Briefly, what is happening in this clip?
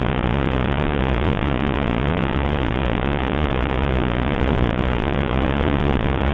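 FPV racing quadcopter in fast flight: its motors and propellers make a loud, steady rushing noise with a low hum that comes and goes. The sound is picked up through the drone's analog video-link audio.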